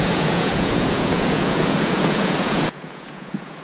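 Steady rush of water from the Upper Falls of Linville Falls, cutting off abruptly about three seconds in. After that there is only faint background with a few light ticks.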